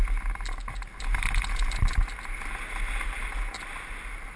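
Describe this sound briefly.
Mountain bike running fast down a dirt trail: wind buffeting the bike-mounted camera's microphone.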